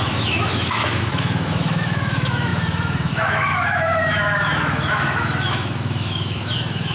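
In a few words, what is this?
rooster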